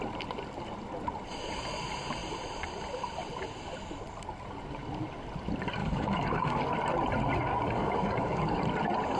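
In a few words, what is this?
scuba regulator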